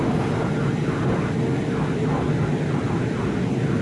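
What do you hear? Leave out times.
Steady low hum and rushing noise of a stopped Kintetsu 2680-series electric train at the platform, its onboard equipment running.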